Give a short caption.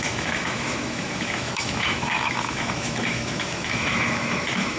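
A stubby screwdriver driving a small screw into a metal fitting on an aluminium curtain track: irregular light clicks and scrapes of metal on metal.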